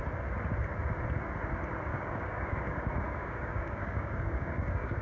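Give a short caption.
Wind buffeting a phone microphone: a steady rush with dense, irregular low flutter from the gusts.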